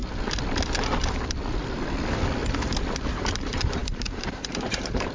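Mountain bike rolling downhill on a rough trail: steady tyre noise on dirt with frequent clicks and rattles from the bike, and wind rumbling on the microphone.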